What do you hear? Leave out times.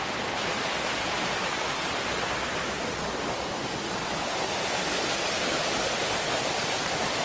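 Shallow creek water flowing steadily over a sandy, stony bed, an even rush of running water.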